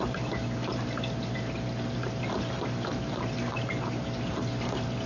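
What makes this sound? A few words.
ferret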